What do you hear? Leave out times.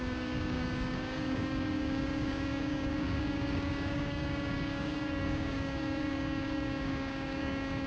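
Brushless electric motor and propeller of a TBS Caipirinha 2 FPV flying wing running at steady cruise: a continuous droning whine over rough wind rush.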